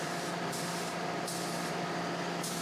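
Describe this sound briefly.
Gravity-feed paint spray gun hissing as it sprays, the hiss broken by brief gaps as the trigger is let off and pulled again, over a steady hum.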